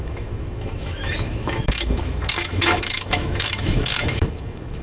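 Cartridge bottom bracket being threaded by hand into a bicycle frame's bottom bracket shell: a run of sharp metallic clicks and scrapes from the threads and hands, starting about two seconds in and stopping shortly before the end.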